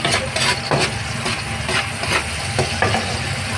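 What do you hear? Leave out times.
Chopped onion and minced garlic sizzling in oil in a metal wok, a steady frying hiss.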